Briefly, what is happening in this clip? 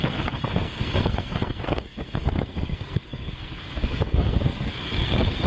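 Riding on a motorcycle: the engine is running under uneven, gusty wind noise on the microphone, with the rumble rising and falling.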